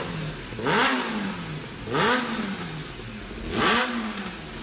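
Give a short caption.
2015 Kawasaki ZX-10R's inline-four engine running through an Akrapovic full exhaust system: it idles.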